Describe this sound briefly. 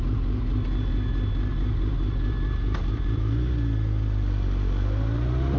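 Suzuki GSX-R1000's inline-four engine under way at moderate revs. Its pitch rises slowly and drops back a couple of times.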